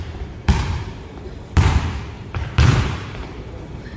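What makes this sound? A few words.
basketball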